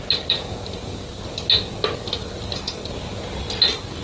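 Mustard oil heating in an aluminium pressure cooker, giving faint, irregular small crackles and ticks, with a couple of louder ones near the middle and near the end.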